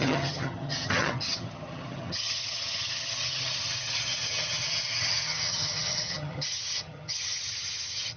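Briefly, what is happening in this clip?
Truck-mounted borewell drilling rig running: a loud, steady hiss of compressed air over a low engine drone, cutting out briefly several times.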